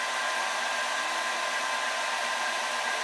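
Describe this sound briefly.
TIG welding steel angle iron onto a steel tray in short stitch welds: a steady hiss from the arc and welding machine, with faint steady tones.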